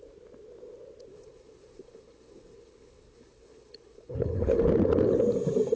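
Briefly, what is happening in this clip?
Underwater scuba bubbles.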